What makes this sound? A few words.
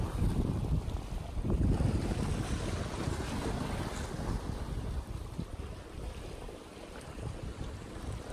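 wind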